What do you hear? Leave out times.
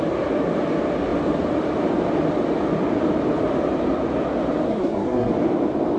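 Vintage Moscow metro car running between stations, heard from inside the car: a loud, steady rumble of wheels on rail and running gear.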